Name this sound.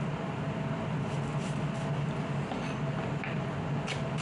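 knife chopping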